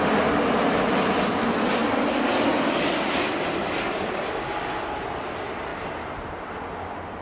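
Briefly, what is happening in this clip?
British Airways Boeing 787 Dreamliner with its Rolls-Royce Trent 1000 turbofans passing low overhead on landing approach, gear down.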